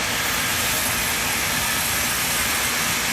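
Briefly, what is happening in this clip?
Large vertical band saw ripping a thick timber slab lengthwise as it is fed through by hand: a loud, steady, hissing cutting noise that holds level throughout.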